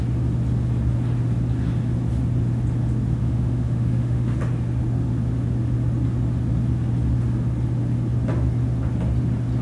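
Classroom room tone: a steady low hum with a few faint clicks.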